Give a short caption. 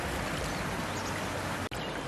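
Shallow water sloshing and splashing as a person wades and works her hands through it, with a few sharper splashes and drips.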